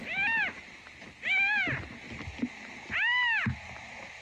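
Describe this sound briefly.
Newborn kitten mewing.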